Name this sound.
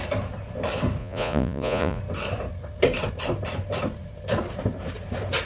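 ratchet wrench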